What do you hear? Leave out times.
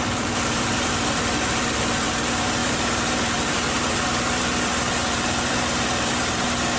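P-51D Mustang's Packard Merlin V-1650-7 V12 engine running steadily in flight, heard from inside the cockpit over a constant rush of airflow noise.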